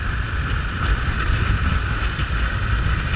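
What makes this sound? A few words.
motorcycle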